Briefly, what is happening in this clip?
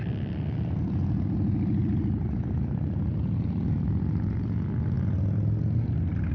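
A long line of cruiser and touring motorcycles passing at low speed, their engines running steadily. Each bike's note rises and falls as it goes by.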